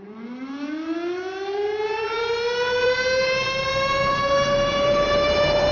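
Air-raid-style siren winding up out of silence: one tone that rises steeply at first, then levels off, growing louder throughout.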